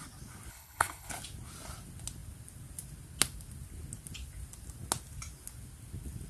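Small wood campfire crackling: scattered sharp pops and snaps, three louder ones about a second, three and a half and five seconds in, over a low steady rumble.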